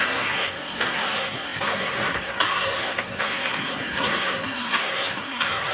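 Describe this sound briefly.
Chevrolet Silverado pickup doing burnout donuts: the engine revs up and down over and over while the spinning rear tyres screech and hiss against the pavement.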